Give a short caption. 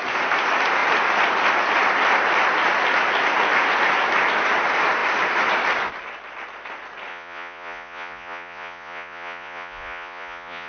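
Audience applauding as an award is presented.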